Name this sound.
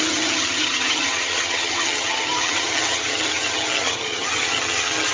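ice auger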